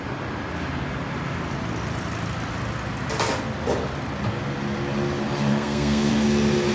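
A motor vehicle's engine running close by over steady street noise; its low hum comes in about halfway through and grows louder towards the end. A brief clatter sounds about three seconds in.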